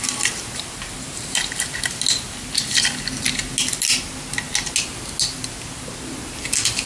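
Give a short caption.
Light, irregular clicks and rattles of small plastic items and packaging being handled. They come in clusters with short pauses between.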